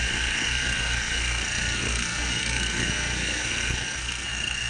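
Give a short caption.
Onboard sound of a model airplane's motor and propeller running steadily in flight, a high whine that wavers slightly in pitch, with wind rumbling on the onboard microphone.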